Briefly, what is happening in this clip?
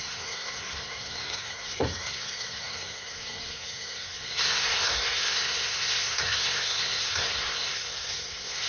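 Chicken thighs sizzling in hot butter and olive oil in a stainless steel frying pan.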